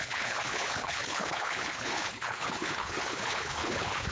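Bare feet wading through shallow muddy water in a flooded rice paddy: a string of uneven splashes and sloshes as each step lifts and drops in the water.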